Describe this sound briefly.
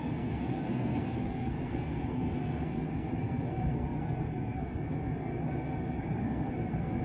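Stadler RABe 511 KISS double-deck electric multiple unit running steadily, heard from inside the passenger compartment: an even rolling rumble from the wheels and running gear, with a faint steady whine above it.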